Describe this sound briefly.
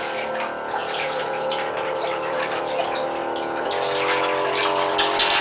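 Small electric bilge pump driving a homemade submarine's water-jet thruster in bathtub water: the motor hums and its jet gushes and splashes.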